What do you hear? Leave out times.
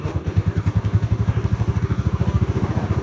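Motorcycle engine running steadily at low revs, a fast, even low thudding pulse.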